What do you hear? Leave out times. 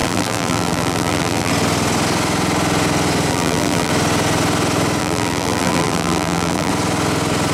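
Cub Cadet XT1 Enduro riding lawn tractor's engine running steadily as the tractor is driven.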